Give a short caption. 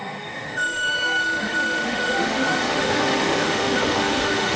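Water pump on a valve test rig starting up.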